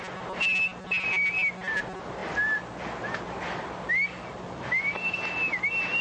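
A man whistling faintly: a string of short notes with gaps between them, some held and some sliding upward, over a low steady hum.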